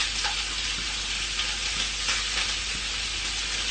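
Food frying in a pan on a gas hob: a steady sizzle with a few faint crackles.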